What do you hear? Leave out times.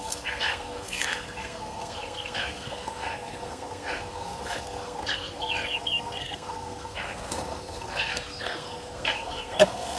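Birds calling in the bush, short high chirps repeated throughout.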